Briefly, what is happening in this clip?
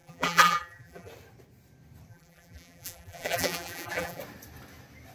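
Household handling noises.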